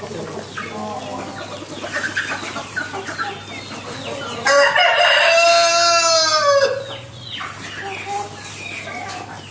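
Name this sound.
chicken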